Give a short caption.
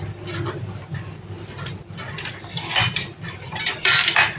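Irregular clicks, knocks and scrapes of a ring light and its tripod light stand being handled: plastic and metal parts clattering as the light is turned and the stand's fittings and cable are worked by hand.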